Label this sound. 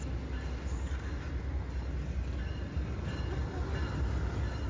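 freight train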